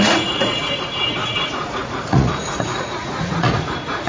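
Large butcher's knife chopping goat meat on a wooden log chopping block: about five sharp knocks at uneven intervals, the loudest a little under two and a half seconds in.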